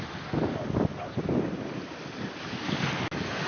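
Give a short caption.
Small sea waves breaking and washing up the shore.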